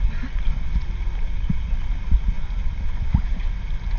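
Water sloshing and lapping in a hot-spring pool, with a steady low rumble of wind on the microphone and a few soft low thumps.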